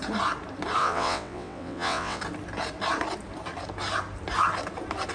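Metal ladle scraping around a large metal kadhai while stirring thick masala gravy, in repeated rasping strokes about one or two a second.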